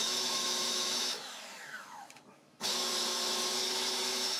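Electric bump-box starter cranking a 1/10-scale nitro RC car's glow engine in two bursts of about a second and a half. After each burst the starter spins down with a falling whine. The engine never catches: it isn't getting fuel, which the owner puts down to a gummed-up carburetor.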